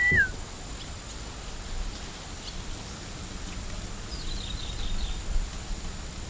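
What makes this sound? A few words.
birds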